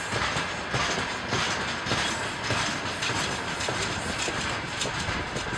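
Loaded open freight wagons of a freight train rolling past close by: steel wheels clattering on the rails, a loud steady rumble with irregular clicks and knocks.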